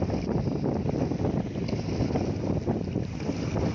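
Small sea waves lapping and splashing over a shallow, weed-covered rocky shore, in a continuous irregular wash, with wind buffeting the microphone.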